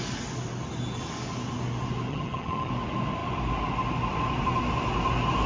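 Sydney Trains double-deck electric train pulling out of the platform. Its traction motor whine grows and rises slowly in pitch as it accelerates, and a rumble of wheels builds in the last couple of seconds.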